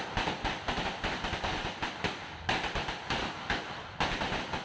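A sawa, a long belt of firecrackers, going off in a rapid, continuous run of bangs and crackles with no break.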